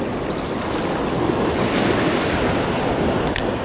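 Ocean surf washing up the sand around the feet in a steady rush, with wind buffeting the microphone. A single short click near the end.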